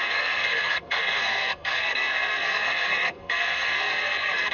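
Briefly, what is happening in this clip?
Radio scanner hissing with harsh static that switches on and off abruptly.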